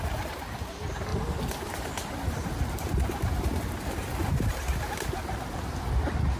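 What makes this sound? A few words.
pigeon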